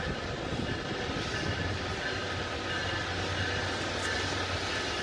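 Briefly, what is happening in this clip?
Norfolk Southern diesel-electric freight locomotive running as it approaches out of a tunnel.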